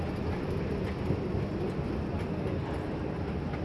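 Escalator running with a steady low rumble, with a few faint clicks over it.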